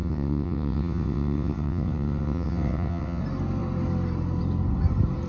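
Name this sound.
skid steer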